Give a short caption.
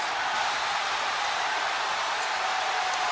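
A packed arena crowd erupting in screams and cheers for a series-winning buzzer-beater.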